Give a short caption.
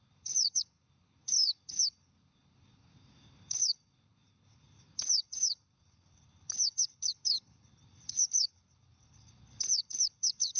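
White-eye (pleci buxtoni) giving its double call.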